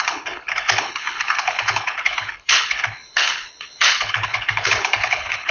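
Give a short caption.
Computer keyboard typing, faint.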